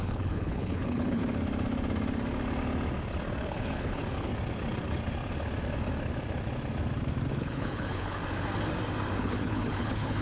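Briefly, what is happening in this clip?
GasGas EC300 TBI two-stroke enduro motorcycle engine running as the bike is ridden, its pitch rising on the throttle and dropping back several times.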